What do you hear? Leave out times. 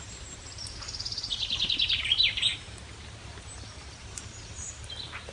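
Small birds chirping and singing.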